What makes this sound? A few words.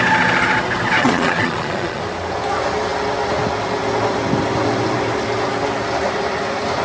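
lathe chuck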